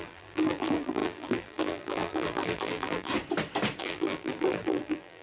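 Chicken drumsticks thudding inside a lidded plastic container as it is shaken hard to coat them in seasoned flour: rapid rhythmic knocks, about four to five a second, with two short pauses, stopping about four and a half seconds in.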